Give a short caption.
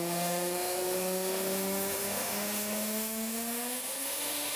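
Turbocharged Nissan Maxima VQ35 V6 making a full-throttle dyno pull.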